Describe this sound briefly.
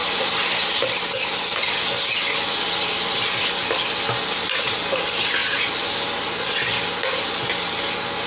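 Prawns sizzling in oil in a pressure cooker while a metal spoon stirs them. The spoon scrapes and taps against the pot at irregular moments, about half a dozen times.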